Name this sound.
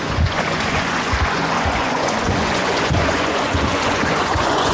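stream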